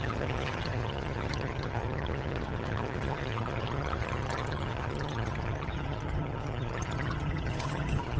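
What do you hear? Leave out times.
Steady rush of river water flowing around a wading angler's legs, with uneven low rumbles and a few faint clicks.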